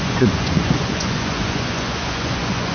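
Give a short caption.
Steady rain falling on wet pavement and parked cars, an even hiss with scattered drop ticks.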